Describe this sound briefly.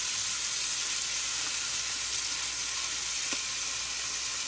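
Beef steaks and chicken sausages sizzling steadily in their own fat and a little olive oil on a hot nonstick griddle pan.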